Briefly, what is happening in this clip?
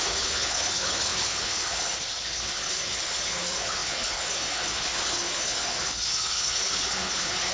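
Handheld electric grinder running against the cut edge of a sheet-metal hood opening: a steady abrasive grinding over a motor whine that shifts in pitch as the pressure changes, with a couple of brief lulls. It is smoothing the sharp cut edge.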